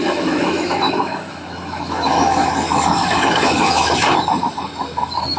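Crawler bulldozer's steel tracks clanking and squealing in a rapid rattle over the steady hum of its diesel engine, with a louder clatter about three and a half seconds in.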